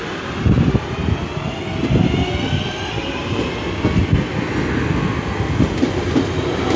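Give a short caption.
Class 323 electric multiple unit pulling away from a station.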